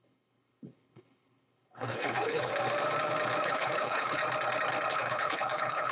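Sewing machine starting up about one and a half seconds in, its motor whine rising briefly, then stitching at a steady speed while quilt pieces are chain-pieced. A single small click comes just before it starts.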